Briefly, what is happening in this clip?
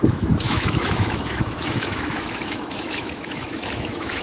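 Water poured from a bucket, splashing onto a bronze plaque and the surrounding concrete to rinse it off.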